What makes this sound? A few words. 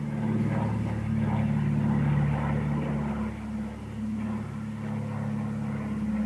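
bees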